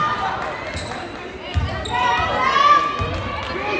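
Basketball dribbled on a hardwood gym floor: a few low bounces about a second and a half apart, with voices calling out in the gym.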